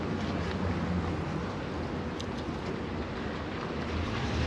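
Steady rushing outdoor background noise: distant city traffic with a low hum underneath, and a light click about halfway through.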